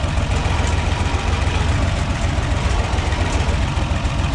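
UTB 445 tractor's diesel engine running steadily, heard loud from inside its cab as a dense low rumble.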